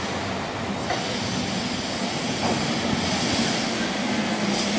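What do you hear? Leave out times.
Electric street tram running on its rails as it approaches, a steady running hum with a few faint clicks from the wheels and track.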